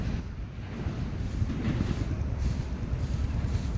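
Wind buffeting the microphone: a continuous low rumble.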